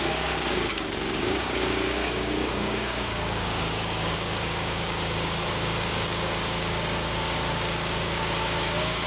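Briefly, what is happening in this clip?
Firewood processor at work: its engine runs steadily under the sound of its saw cutting a log and its hydraulic splitter forcing rounds through the wedge.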